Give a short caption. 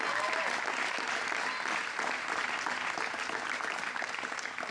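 Audience applauding.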